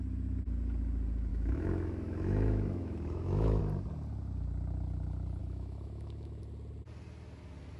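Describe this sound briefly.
A quieter engine idling as an SUV backs out.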